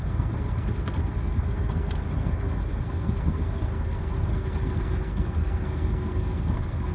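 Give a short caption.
Cessna 172S's four-cylinder Lycoming engine and propeller droning steadily inside the cockpit as the plane rolls along the runway after landing. A faint whine slowly falls in pitch.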